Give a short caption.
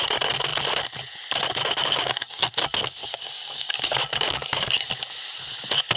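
Gutter vacuum sucking debris through a carbon-fibre pole.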